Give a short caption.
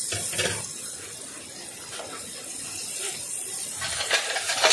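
A pot of crabs in coconut milk bubbling over a wood fire.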